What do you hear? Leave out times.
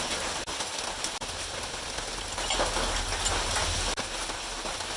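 Scattered metallic clicks and knocks as steel engine parts and pliers are handled while a 150 cc motorcycle engine's crankcase is taken apart.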